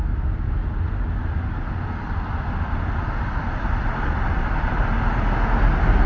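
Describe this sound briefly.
Cars driving past on a street.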